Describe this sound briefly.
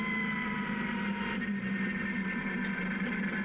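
Stock car engine heard from inside the cockpit.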